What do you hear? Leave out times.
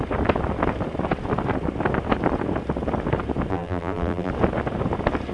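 Wind buffeting the camera's microphone on a moving motorcycle, over the engine and the tyres on a gravel road.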